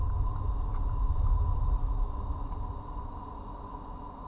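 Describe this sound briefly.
Low rumbling handling noise on the camera's microphone, with a faint steady whine above it, while a small dog is rubbed and held close to the camera.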